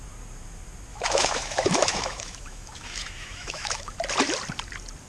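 Water splashing in two irregular bouts, about a second in and again near the middle, as a hooked bass thrashes at the surface beside a kayak.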